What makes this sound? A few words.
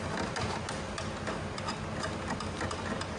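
screws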